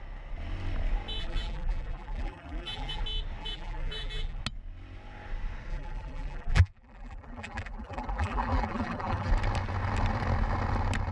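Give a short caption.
Dirt bike engine running along a rough trail, its pitch rising and falling as the throttle is worked, with rattles and knocks from bumps.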